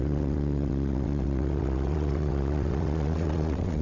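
Harley-Davidson Road Glide Special's Milwaukee-Eight V-twin running through a full Khrome Werks exhaust with a stage one tune, heard from the rider's seat under way, holding a steady note with small shifts in pitch.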